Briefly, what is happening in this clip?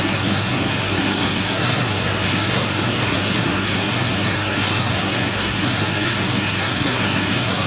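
Industrial thickness planer running steadily, a low hum over an even mechanical whir that holds the same pitch and level throughout.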